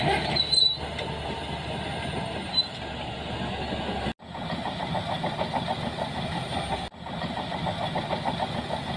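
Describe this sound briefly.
Shantui crawler bulldozer's diesel engine running under load while its steel tracks clatter as it pushes sand.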